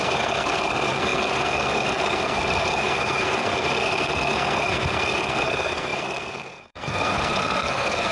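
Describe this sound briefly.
Janome 6000 electric sewing machine running steadily at speed, stitching a decorative edge pattern: a continuous rapid needle clatter with a steady high-pitched motor tone.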